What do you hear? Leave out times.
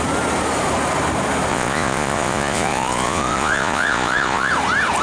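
Fire trucks' engines running as they roll slowly past.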